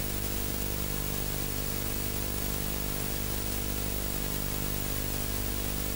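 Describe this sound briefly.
Steady hiss with a low, even hum and no other sound: the background noise of an old film transferred without a soundtrack, with no ball or bat sounds heard.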